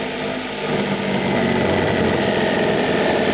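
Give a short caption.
Jigsaw running steadily as its blade cuts through a cedar deck board, notching it around a post.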